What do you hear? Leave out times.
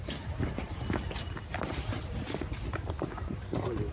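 Footsteps of someone walking on a footpath.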